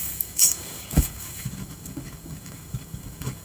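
Paper workbook handled on a desk: a sharp paper rustle about half a second in and a soft thump as the book is pressed flat, then faint light scratches and ticks of a pen writing on the page.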